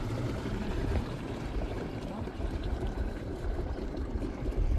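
Water pouring in a steady stream from a plastic jerrycan.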